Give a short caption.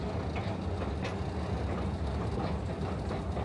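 Steady low mechanical rumble in a subway station, with a few light clicks and knocks scattered through it.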